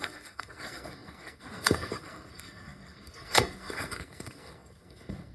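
Handling noise from working on an e-trike's handlebar among its packing, with two sharp knocks about two seconds in and again a second and a half later.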